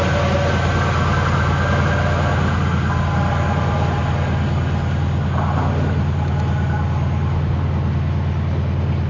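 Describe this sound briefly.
Diesel train engine running at a station, a steady low hum with whining tones above it.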